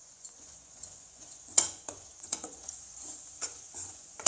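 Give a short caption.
A steel spoon scraping and clinking against a stainless steel pan while stirring thick masala paste.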